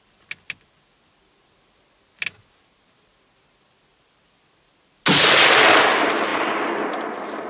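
A few faint clicks, then a single loud gunshot about two-thirds of the way in: a deer hunter firing at a doe. The report echoes and rolls away slowly, still fading at the end.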